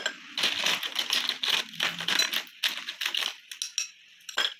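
A metal spoon scooping ice cubes out of a plastic tub and tipping them into a glass bowl of fruit, making a string of irregular clinks and clatters.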